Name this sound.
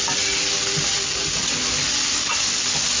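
frying food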